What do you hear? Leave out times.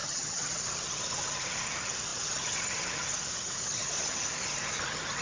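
Pressure washer spraying through a fan tip onto vinyl siding: a steady hiss, with a faint engine hum underneath.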